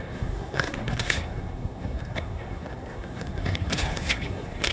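Bible pages rustling as they are handled and turned, in several short crisp bursts.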